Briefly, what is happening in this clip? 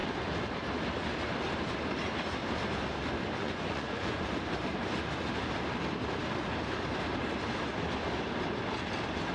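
Freight train of railway tank cars rolling past at close range: a steady, loud clatter and rumble of steel wheels over the rails. A faint steady high tone runs through it.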